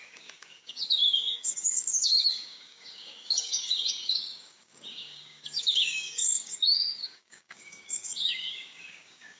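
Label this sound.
bird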